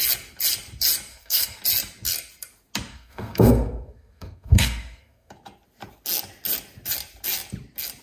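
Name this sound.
ratchet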